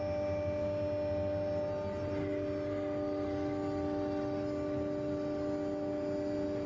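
CNC router running with its 2.2 kW water-cooled high-frequency spindle and dust extraction going together: a steady machine noise carrying several whining tones, some of which shift in pitch about two and a half seconds in. The dust extraction is the loudest part of the noise.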